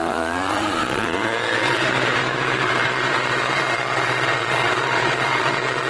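Leaf blower throttled up over about two seconds, its pitch rising, then running steadily at high speed with a loud hiss of rushing air.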